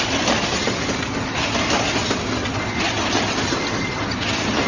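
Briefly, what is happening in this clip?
Automatic rotary pouch-filling and sealing machine running.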